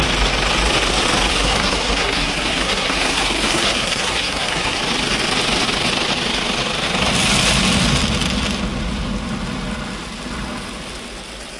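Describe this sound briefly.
Automatic gantry car wash working over the car, heard from inside the cabin: water spraying and rotating brushes sweeping across the windscreen and body, a dense steady wash noise with a low rumble underneath.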